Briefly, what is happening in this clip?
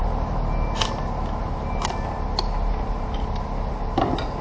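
Hand work on a car's intake manifold: scattered sharp clicks and clacks of plastic connectors, fittings and a hand tool being worked loose, over a steady workshop hum.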